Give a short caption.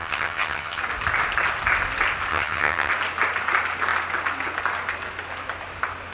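Ringside crowd applauding.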